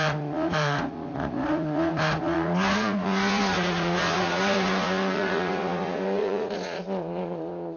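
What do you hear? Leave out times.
Rally car engines revving at the exhaust, first a Proton hatchback's and, after a cut, a Subaru Impreza's flat-four held at raised revs.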